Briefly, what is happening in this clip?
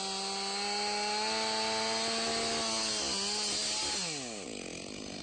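Stihl MS 500i fuel-injected two-stroke chainsaw cutting through a log under load, its engine pitch dipping as the chain bites.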